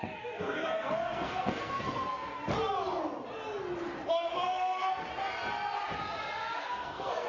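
Shouting voices of a small crowd in a hall, broken by about five sharp slaps and thuds of wrestlers' blows and bodies hitting the ring, the loudest a little past the middle.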